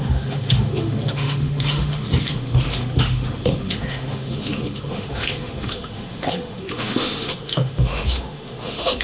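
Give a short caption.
People eating rice and egg curry with their fingers from steel plates: small wet squelches of food being mixed and picked up, chewing and lip-smacking, with scattered light clicks.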